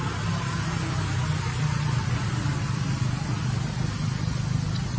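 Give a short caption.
Steady low rumble under a constant hiss, with no change or break, like a motor running.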